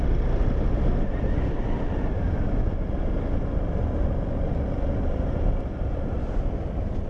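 Hero Xpulse 200 single-cylinder motorcycle riding along at low speed. Engine and road noise carry a steady low rumble, heard from the handlebars.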